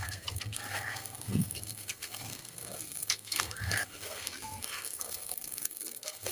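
Dry sand-cement lumps crumbling and crunching in the hands, with the loose grit pattering down in a stream of fine crackles. A bird calls a few times in the background.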